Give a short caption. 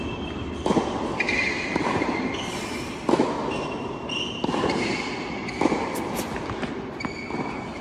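Tennis racket striking balls on serves.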